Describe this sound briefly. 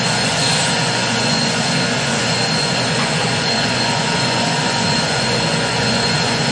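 Carpet extractor's vacuum running through a stainless floor wand as the wand is pulled across a wool rug. It makes a steady, loud rushing noise with a thin high whine, and a few brief hissing surges.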